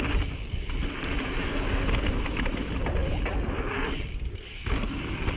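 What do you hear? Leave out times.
Mountain bike ridden fast down a dirt jump line: steady wind rush on the camera microphone mixed with the tyres rolling over packed dirt and the rattle of the bike. There are three brief lulls where the noise drops away as the wheels leave the ground over the jumps.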